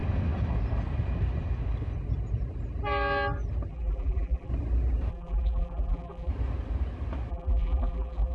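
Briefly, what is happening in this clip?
Train running past, wheels clacking over the rail joints.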